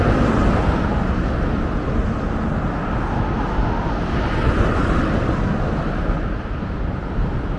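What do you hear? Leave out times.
Road traffic.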